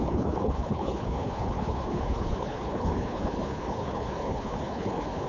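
Fast-flowing floodwater rushing in a steady loud roar, with wind buffeting the phone's microphone in gusts.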